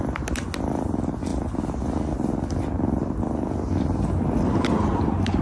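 Ragdoll kitten purring steadily while held, with a few sharp clicks about half a second in and near the end.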